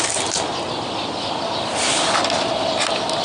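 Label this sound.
footsteps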